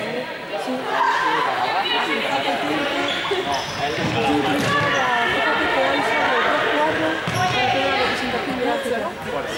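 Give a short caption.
Many young people's voices talking and calling out over one another, echoing in a large sports hall, with scattered thuds of feet running on the court floor.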